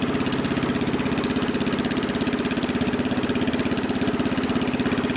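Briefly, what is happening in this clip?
SS14 garden tractor engine running steadily while the tractor is driven, exhausting through its short upright pipe.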